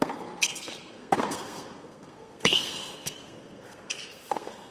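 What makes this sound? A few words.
tennis ball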